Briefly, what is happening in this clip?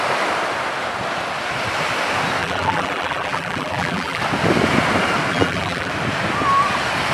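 Sea water splashing and wind on the microphone as a flock of gulls and sea lions feed at the surface on spawning herring.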